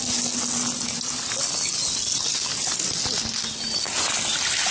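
Shallow water trickling and sloshing around a dense mass of small eel-like fish wriggling in a net enclosure, with a few short wet clicks as handfuls are lifted out.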